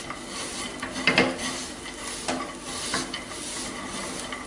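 A thick mixture of ground dates and chopped nuts being stirred and scraped around a non-stick pan, in irregular strokes, over a faint sizzle of ghee on low heat.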